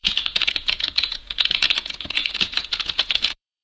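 Fast typing on a computer keyboard: a quick run of key clicks that starts just after the beginning and cuts off suddenly about three and a half seconds in.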